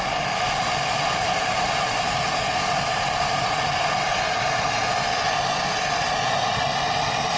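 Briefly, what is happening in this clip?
Handheld gas blowtorch flame hissing steadily as it is held into a pellet stove's burn pot to light the pellets, standing in for the stove's failed igniter.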